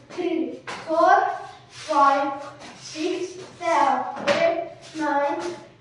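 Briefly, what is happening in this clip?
A person's voice calling out the dance's beat in short chanted syllables in a steady rhythm.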